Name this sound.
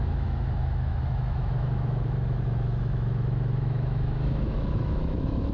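motorcycle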